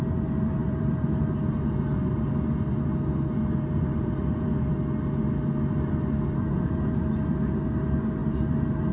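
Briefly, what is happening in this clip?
Boeing 737-800 cabin noise while taxiing: the CFM56 engines give a steady low drone.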